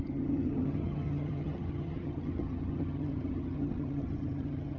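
A motor vehicle's engine running steadily with a low rumble of road and wind noise. It starts abruptly.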